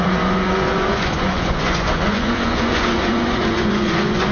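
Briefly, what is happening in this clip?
Ford Cortina race car's engine heard from inside the cabin, driven hard: the engine pitch climbs and drops back again and again as the driver accelerates, lifts and changes gear.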